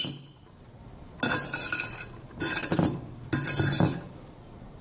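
Metal cutlery scraping and clinking against a ceramic plate while cutting a pancake, in four short bouts.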